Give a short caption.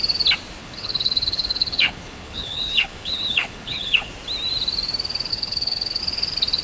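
Lesser spotted eagle calling at the nest.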